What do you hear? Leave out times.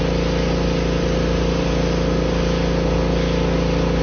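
Pressure washer running steadily, its motor's hum under the hiss of the water jet spraying wicker chairs.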